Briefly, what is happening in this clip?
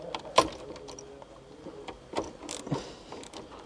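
Sparse metallic clicks and taps of a hand tool working a terminal bolt inside an electrical distribution board.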